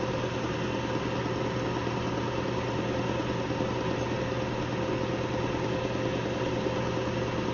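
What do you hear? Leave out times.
Steady electric hum of the shop's hydraulic press pump motor running, even and unchanging.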